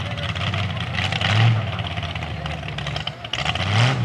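Mega truck engine revving in short blips, the pitch rising and falling twice: once about one and a half seconds in and again near the end.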